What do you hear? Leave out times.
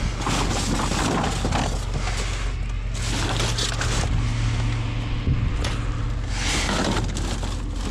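Trash being rummaged through in a steel dumpster: cardboard boxes and packaging shuffled, tossed and crumpled, with irregular rustles, knocks and clatters, over a steady low hum.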